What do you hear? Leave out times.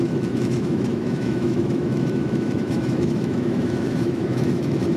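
Boeing 737-800's CFM56 turbofan engines running at takeoff thrust, heard from the cabin over the wing during the takeoff roll: a loud, steady rush with a steady high whine and the rumble of the wheels on the runway.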